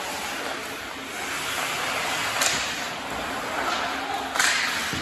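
Ice hockey scrimmage in a rink: a steady hiss of skate blades on the ice, two sharp clacks of stick and puck, about halfway through and near the end, and players calling out.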